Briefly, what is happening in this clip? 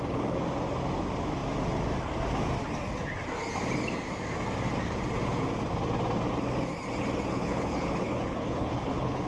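Go-kart engine running hard at speed.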